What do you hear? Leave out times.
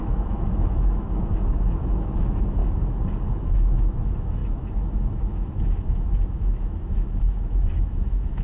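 Road and engine noise of a moving car heard from inside its cabin.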